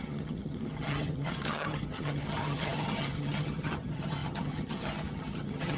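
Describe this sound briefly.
Hands scraping, scooping and patting dry gravelly soil in small scratchy strokes.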